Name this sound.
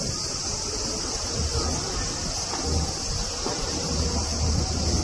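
cicadas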